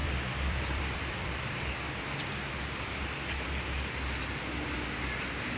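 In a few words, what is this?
insect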